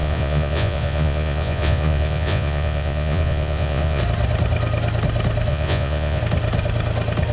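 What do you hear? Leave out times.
UTB 445 tractor's diesel engine running steadily, with irregular sharp clicks and rattles throughout.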